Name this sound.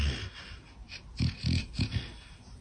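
dog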